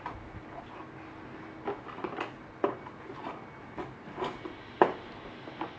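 Hard plastic toys on the tray of a Fisher-Price Rainforest baby booster seat clicking and clacking as a baby's hands bat and turn them. The knocks come irregularly, the loudest about four and a half seconds in.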